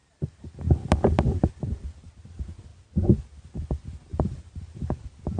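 Irregular low thumps and rumbles of handling noise on a handheld camera's microphone while it is being carried.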